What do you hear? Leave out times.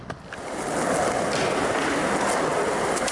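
Skateboard wheels rolling over smooth concrete, with sharp clacks of the board popping and landing tricks.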